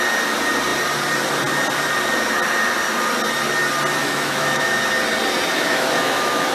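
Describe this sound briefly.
Eureka Bravo upright vacuum running at full power over carpet, its motor freshly rebuilt with one new bearing.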